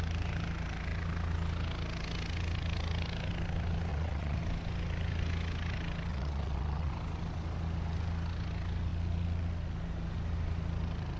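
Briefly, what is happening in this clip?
A steady low engine drone with a slight regular pulsing, under a faint hiss.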